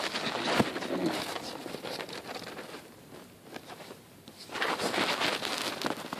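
Jacket sleeve fabric rustling and crinkling as it is handled, in two spells with a quieter gap between, and one sharp knock about half a second in.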